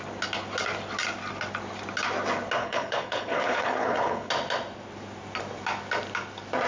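Wooden spoon stirring chopped onion frying in oil in an aluminium saucepan: irregular light knocks and scrapes against the pan.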